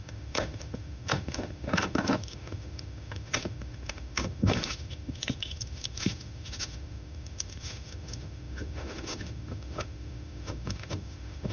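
Slime filling from a mesh squeeze ball being poked and squeezed with fingers: irregular sharp little clicks and pops, the loudest cluster about four and a half seconds in, fading to faint clicks near the end.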